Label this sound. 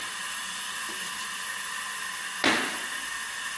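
knock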